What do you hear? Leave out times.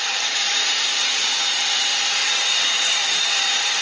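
Handheld hair dryer blowing steadily, drying wet watercolour paint on paper: an even rush of air with a faint steady whine.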